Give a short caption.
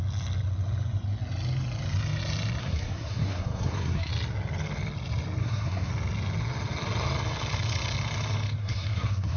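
Engines of several demolition derby cars and trucks running and revving over a steady low rumble, with a few sharp knocks.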